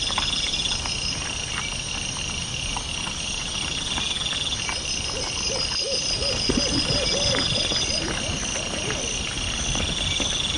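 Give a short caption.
Night insects chirping in repeating high trains.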